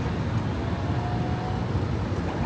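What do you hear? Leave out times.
City street traffic: a steady rumble of cars and other vehicles passing on the road.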